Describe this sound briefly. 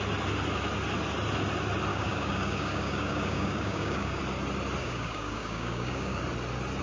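Kubota M6040SU tractor's diesel engine running under load while driving a rotavator through flooded mud, its pitch dipping and rising a few times over a steady rush of noise.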